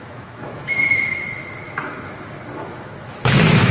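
A referee's whistle blown once about a second in, a single steady tone lasting about a second. Near the end a volleyball is struck, a sudden loud hit that echoes in the gym.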